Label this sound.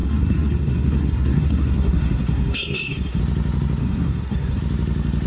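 motorcycle engine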